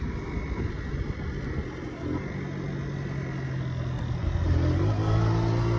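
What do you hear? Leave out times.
Honda motorcycle engine running under way, with wind rushing past the microphone.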